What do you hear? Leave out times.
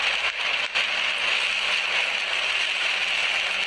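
Cabin noise of an SUV driving slowly over a wet, muddy off-road track in the rain, picked up by a dashcam: a steady hiss of rain and tyres with rattling from the car.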